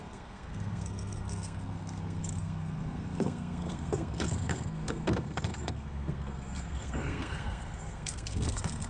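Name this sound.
fish handling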